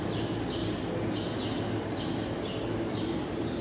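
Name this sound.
animal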